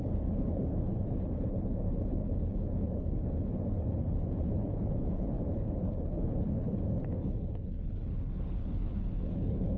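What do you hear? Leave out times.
Steady low rumble of a car's road and engine noise, heard from inside the cabin while driving at highway speed.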